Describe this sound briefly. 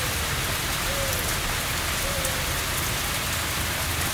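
Steady heavy rain falling.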